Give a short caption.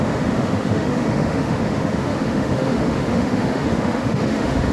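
Floodwater rushing over a low causeway, a loud steady rush of churning water.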